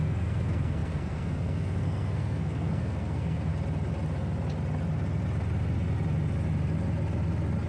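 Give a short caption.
Small utility vehicle's engine running steadily as it drives.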